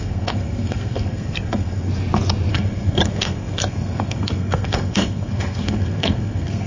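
Long metal tool clicking and scraping against a castellated nut, working it loose to free a pool table cushion: scattered sharp metallic clicks, the loudest about five seconds in.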